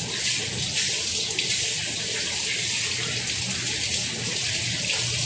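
Covered pan of pumpkin and leeks simmering on a lit gas burner: a steady hiss with faint crackles.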